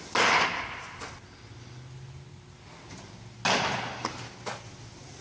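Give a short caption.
A baseball smacking into leather gloves during a throwing session, four sharp pops in two pairs, each with a short echo off the large indoor hall.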